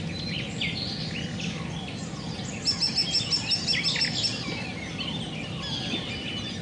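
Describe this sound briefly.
Birds singing and calling.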